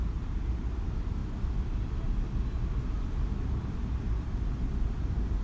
Vilnius, Lithuania, moving ice at Zverynas Bridge
Moving ice on river. Recorded with omni mics